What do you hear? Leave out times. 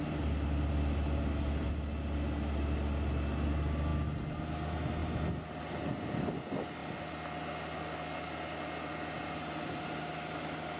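Truck diesel engine, a Caterpillar 3126B, running steadily to power a telescopic crane, with a steady high whine over the engine note.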